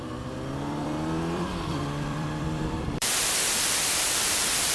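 Kawasaki ZX-6R 636 inline-four engine accelerating, rising in pitch with one gear change about two seconds in. About three seconds in it gives way to a loud burst of TV-static hiss that stops abruptly.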